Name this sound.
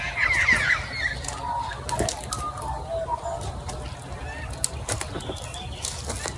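birds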